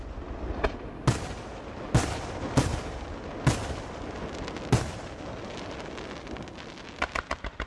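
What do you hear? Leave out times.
Aerial fireworks display.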